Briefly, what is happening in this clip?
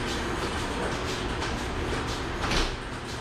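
Milking-parlor machinery running steadily.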